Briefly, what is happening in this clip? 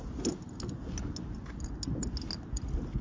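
Water sloshing and lapping against a small fishing boat's hull over a low steady rumble, with scattered light clicks and taps from handling the rod, reel and line.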